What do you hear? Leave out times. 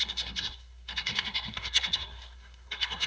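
Scratch-off lottery ticket being scratched with a round coin-style scratcher, rapid back-and-forth strokes rubbing off the latex coating. The scratching comes in four runs with short pauses between them.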